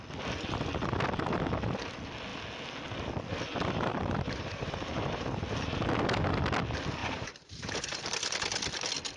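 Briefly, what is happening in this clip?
Mountain bike riding fast downhill over dirt, pavement and cobbles: wind buffeting the chest-mounted camera's microphone, mixed with tyre rumble and the bike clattering over bumps.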